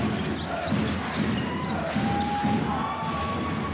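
A basketball bouncing on a hardwood court, with repeated dribble thuds over the steady noise of an arena crowd.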